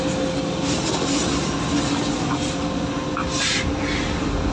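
Steady low room hum with a faint constant tone, and a brief rustle of stiff cotton suit fabric being unfolded and handled about three and a half seconds in.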